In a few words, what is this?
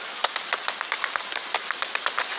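hatchet taps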